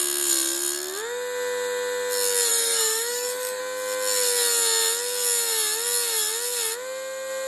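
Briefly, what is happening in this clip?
Small electric grinder whining as it grinds down the mushroomed head of a pin in a motorcycle timing chain, so the pin can be punched out.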